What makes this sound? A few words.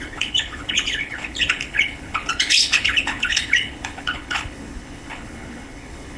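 budgie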